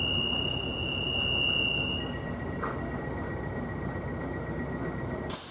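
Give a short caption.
Dutch train doors closing for departure, one train after another. On a DD-AR double-deck coach, a long hiss as the doors shut. On a refurbished DDZ.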